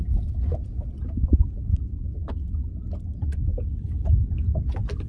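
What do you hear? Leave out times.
Small fishing boat at rest on the sea, with no engine running: an uneven low rumble of water and wind around the hull, and scattered light knocks and clicks from gear in the boat.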